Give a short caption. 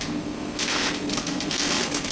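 Rubik's cube being turned by hand: rapid runs of plastic clicks and rattles as the layers turn, in bursts with short pauses between them, over a steady low hum.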